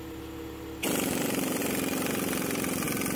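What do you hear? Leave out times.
A steady hum.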